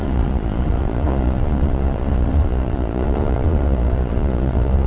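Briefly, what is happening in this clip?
JR Joban Line commuter train running over the Tone River steel bridge, heard from inside the car: a steady, loud rolling rumble of wheels on rail, with a few faint clicks.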